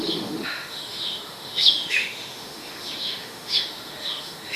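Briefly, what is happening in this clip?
Garden birds chirping and singing.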